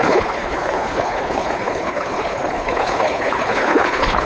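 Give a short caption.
Steady wash of small waves at the shoreline, with a few sharp clicks and taps of a knife against barnacle-crusted rock and shell.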